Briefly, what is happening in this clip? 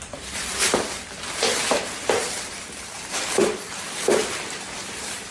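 A pop-up tent being pulled upright by hand: its fabric rustles and its frame gives several sharp, irregular clicks and knocks.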